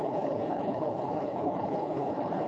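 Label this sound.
jet engine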